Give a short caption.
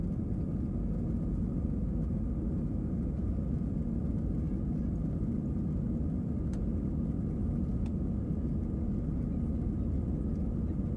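Airbus A320 heard from the cabin during its takeoff run: a steady, loud engine roar at takeoff thrust with runway rumble.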